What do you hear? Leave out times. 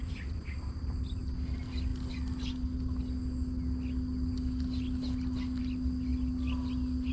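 Insects, crickets among them, trilling steadily: a continuous high tone with a faster pulsing one above it and scattered short chirps. Under them are wind rumbling on the microphone and a steady low hum.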